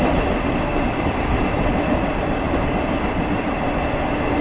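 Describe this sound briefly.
JR West 201 series electric train running, heard from inside the driver's cab: a steady rumble and clatter of wheels on rails.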